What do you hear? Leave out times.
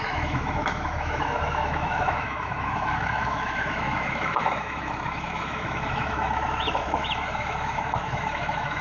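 Massey Ferguson 385 tractor's four-cylinder diesel engine running steadily under load while it pulls a rotavator through flooded mud.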